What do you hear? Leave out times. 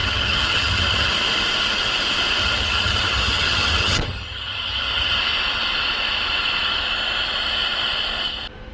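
Electric welding arc from a Sherman DigiMIG 200 welder, burning with a steady hiss.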